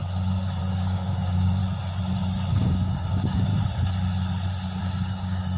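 Rice combine harvester's engine running as a steady, low drone while it cuts the paddy, with a few brief louder flickers in the middle.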